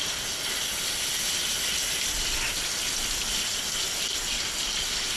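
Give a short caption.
Water running from a grooming-tub hand sprayer over a wet dog's coat, a faint steady trickle.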